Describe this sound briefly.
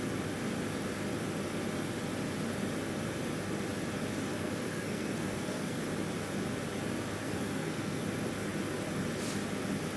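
Steady roar of running machinery, even and unbroken.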